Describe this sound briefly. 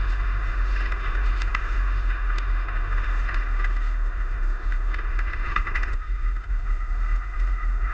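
Steady low rumble and rattle of small air-tyred wheels rolling over concrete paving stones, heard through a camera fixed to the vehicle. First a Kettler pedal go-kart, with many sharp knocks as it jolts over the stones.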